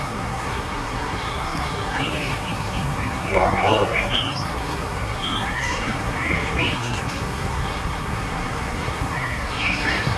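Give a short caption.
Outdoor garden ambience: small birds chirping in many short, scattered calls over a steady low background rumble.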